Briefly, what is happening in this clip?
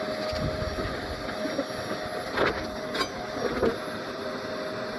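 Bee vacuum running steadily, its clear hose sucking honey bees off the wood panel and the comb, with a faint tone that comes and goes over the hum.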